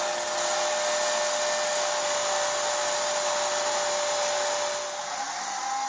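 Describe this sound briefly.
WLtoys V262 quadcopter's motors and propellers spinning at low throttle while it stays on the floor.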